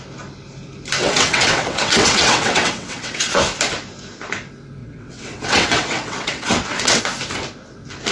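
Hemp seed bait being scooped out of a bowl and poured into a plastic bag, the grains hissing and the bag rustling in several irregular bursts.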